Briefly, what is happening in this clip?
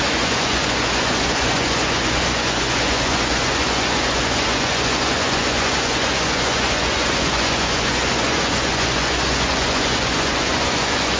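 Steady rush of falling water from an indoor water park's fountains and wall spouts pouring into the pools, an even hiss that does not change.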